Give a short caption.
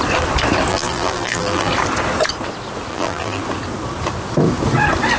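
Close-up eating sounds: chopsticks clicking on a ceramic plate and bowls, with chewing and slurping of spicy raw-fish noodles, heard as many small scattered clicks and ticks.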